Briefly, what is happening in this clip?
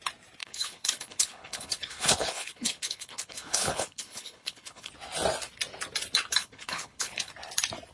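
Close-up eating sounds: chewing and mouth noises on dumplings and a spooned sweet drink, made of many small wet clicks.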